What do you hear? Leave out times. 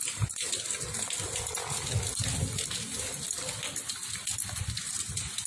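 Rain falling on a wet road, heard as a dense patter of fine ticks, with irregular low thumps of footsteps as someone walks.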